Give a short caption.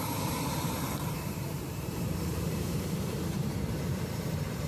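Airliner jet engines at takeoff thrust, a steady rumble with a whine that falls slowly in pitch as the Airbus A320 rolls down the runway.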